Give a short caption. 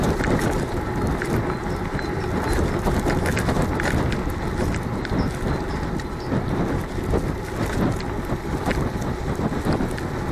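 Mountain bike riding fast over a rough dirt track: wind rushing over the microphone, with tyre noise and frequent rattles and knocks from the bike.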